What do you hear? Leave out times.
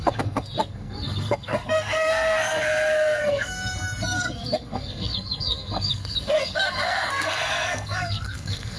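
Gamecocks crowing again and again, with clucking between the crows. Several calls overlap at different pitches.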